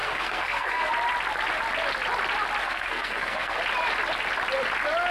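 Audience applauding throughout, with scattered shouts from the crowd, one short rising-and-falling call near the end.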